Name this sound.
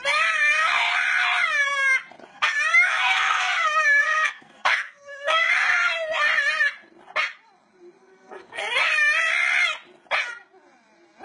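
dog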